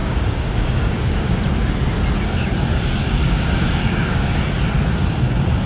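Airbus A320 airliner's jet engines, a steady low rumble with a wash of noise over it.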